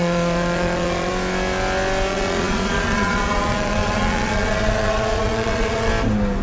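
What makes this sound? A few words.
race car engine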